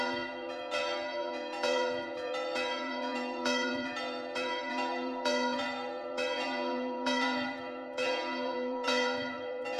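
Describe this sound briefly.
Several church bells ringing together in a full peal, their strikes overlapping in an even, steady rhythm.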